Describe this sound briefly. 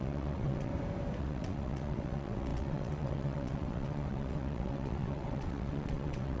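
Steady running noise of a Frecciarossa 1000 high-speed train heard inside the carriage.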